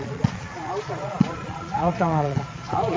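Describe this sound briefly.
Shouts and calls of volleyball players and onlookers.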